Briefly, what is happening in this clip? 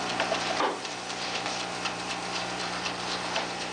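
Mechanical chess clock ticking steadily in short regular clicks, over a steady low hum.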